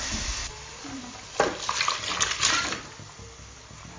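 A pan sizzling that cuts off under a second in, then a few sharp clinks and scrapes of a spoon against cooking pots as pressure-cooked duck is moved into the pan of onion gravy.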